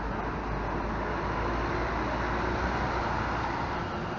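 Marcopolo G8 double-decker coach driving slowly past at close range, its diesel engine rumbling low, then pulling away into the terminal entrance so the rumble eases near the end.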